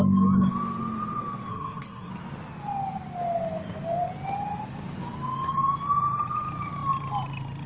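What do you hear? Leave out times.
An emergency vehicle siren wailing.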